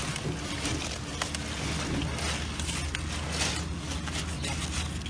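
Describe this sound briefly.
Red radishes being pulled from the soil and their leafy bunches handled close by.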